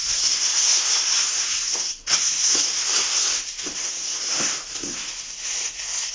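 Aluminium foil crinkling as sheets are folded and rolled into long strips by hand, a continuous crackle that breaks off briefly about two seconds in.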